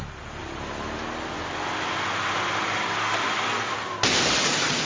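Bus engine revving up, its pitch rising as it accelerates, then about four seconds in a sudden loud crash, as of the bus smashing into the mansion's iron gate.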